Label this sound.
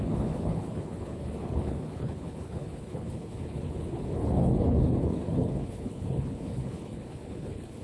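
thunder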